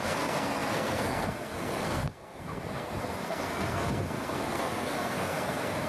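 Ocean surf washing onto a sandy shore, with wind buffeting the microphone. The noise drops abruptly about two seconds in, then slowly builds again.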